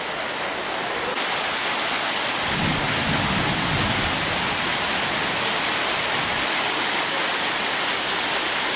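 Heavy rain pouring steadily onto bare ground and foliage, getting louder about a second in, with a low rumble lasting a second or so about two and a half seconds in.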